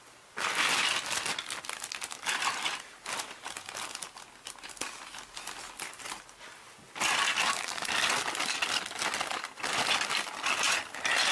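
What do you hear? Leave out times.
Thin clear plastic parts bags crinkling as they are handled and emptied, in irregular bursts with short pauses.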